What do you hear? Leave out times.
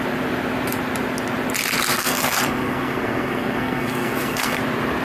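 Pages of a handmade junk journal turned by hand.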